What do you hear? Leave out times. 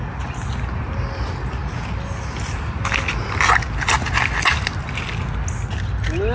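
A disc golf drive thrown from a concrete tee pad.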